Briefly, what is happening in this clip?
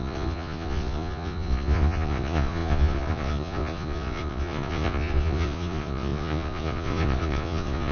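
A vehicle moving slowly along a road: a steady low rumble from the running gear and motor.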